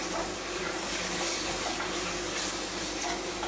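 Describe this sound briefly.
Leeks and garlic sweating gently in a pot, a quiet steady sizzle, with a few light taps of a spoon as sliced chilli is stirred in.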